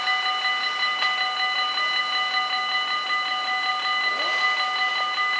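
Electric warning bells of a Dutch automatic half-barrier level crossing, several bells ringing together in a steady, continuous peal at a few fixed pitches, signalling that a train is approaching.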